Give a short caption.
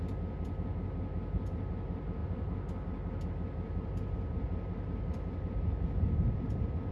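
Diesel-electric road locomotive running steadily.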